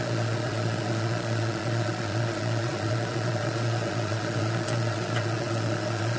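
A steady low electrical or fan-like hum with a faint hiss, with a couple of faint ticks near the end.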